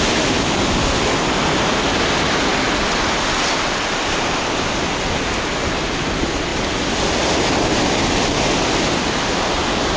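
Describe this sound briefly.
Sea surf breaking and washing up a sand-and-pebble beach.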